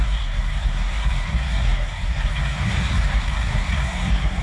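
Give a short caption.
A car driving at steady road speed: continuous tyre, engine and wind noise with a heavy low rumble.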